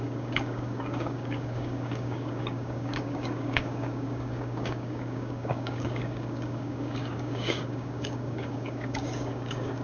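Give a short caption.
Close-miked mouth sounds of a person chewing and biting food, with scattered small clicks and smacks, over a steady low hum.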